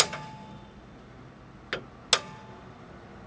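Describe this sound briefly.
Hammer blows on the steel steering knuckle, about a dozen sharp, ringing strikes at irregular intervals, to shock loose the old outer tie rod end's tapered stud.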